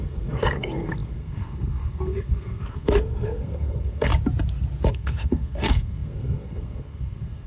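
Canned tamales being tipped out of a tin can into a small cast iron skillet: faint squishing with about five sharp taps of the can, the loudest about two and a half seconds in.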